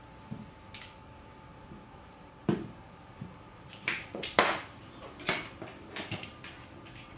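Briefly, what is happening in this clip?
Irregular metallic clinks and knocks as a stainless steel rotary grater and its parts are handled and set down on a wooden tabletop, with cucumber cut and put down in between.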